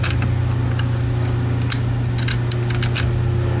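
Light, irregular clicks and taps of fingers handling a plastic Lego car and toy trailer hitch while fitting a bent-metal coupling pin, over a steady low hum.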